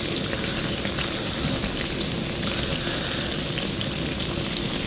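Pizza dough frying in a pan of hot olive oil: a steady sizzle with small scattered crackles.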